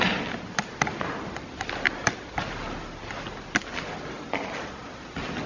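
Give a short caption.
Footsteps scuffing and crunching over a gritty stone floor strewn with debris.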